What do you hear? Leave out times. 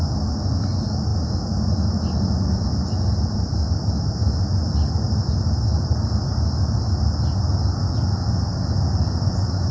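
Continuous low industrial rumble from a neighbouring metal-casting plant (Casting Solutions), carried across the woods, with a steady high-pitched buzz on top and a few faint chirps.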